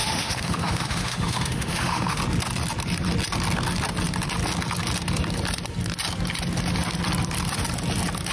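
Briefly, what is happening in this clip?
Hercules beetle and Palawan giant stag beetle clawing and scratching at a bark-covered log as they grapple, close to the microphone: a dense, continuous crackle of small scratches with a steady low hum underneath.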